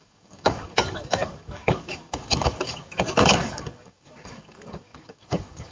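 Scattered short clicks and knocks of cooking work: a metal spatula handling pancakes in a wok, then hands pressing dough on a steel counter. The loudest clatter comes about three seconds in, with fainter taps near the end.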